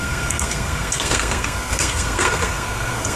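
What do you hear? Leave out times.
Computer keyboard typed on in scattered, irregular keystrokes, over a faint steady high tone.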